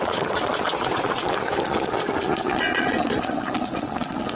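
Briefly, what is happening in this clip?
A large aluminium stockpot of boil-up (bacon bones, pumpkin, kumara, potatoes and watercress) bubbling at a steady boil, the open pot crackling with bursting bubbles.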